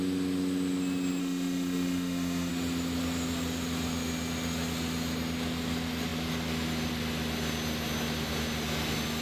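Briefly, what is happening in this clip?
A de Havilland Canada DHC-6 Twin Otter's two PT6A turboprop engines and propellers droning steadily, heard from the cockpit, with a faint high turbine whine.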